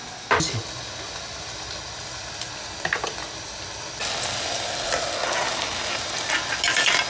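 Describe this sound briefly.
Grated tomato sizzling in hot oil in a metal pot on a gas-cylinder burner, stirred with a metal ladle. A few knocks come first.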